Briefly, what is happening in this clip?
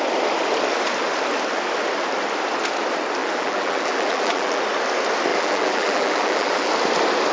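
Fast river water rushing over rocks and riffles, a steady, full rush.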